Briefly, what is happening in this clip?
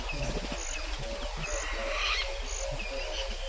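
Evening bush ambience of insects and birds calling.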